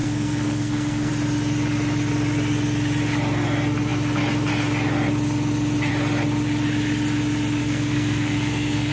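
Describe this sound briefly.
Truck-mounted carpet cleaning unit running with a steady drone, while an upholstery wand is worked over microfiber fabric.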